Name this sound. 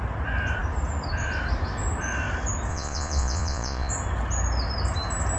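crow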